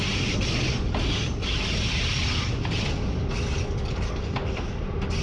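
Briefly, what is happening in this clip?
Siemens Vectron electric locomotive heading a heavy freight train, heard from its cab: a steady rumble of wheels on rail with frequent clicks and creaks and a faint steady hum.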